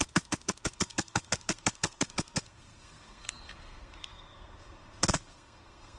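Airsoft gun firing: a quick, even string of about seventeen shots at six or seven a second, lasting about two and a half seconds, then three single shots spaced apart near the end.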